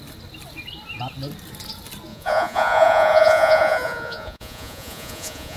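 A rooster crowing once: a single call of about two seconds, starting about two and a half seconds in.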